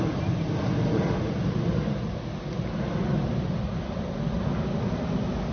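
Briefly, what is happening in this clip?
Airliner descending to land.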